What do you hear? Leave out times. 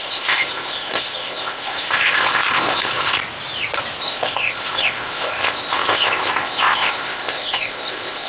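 A nylon fishing net rustles and knocks against a wooden table as frogs are picked out of its mesh.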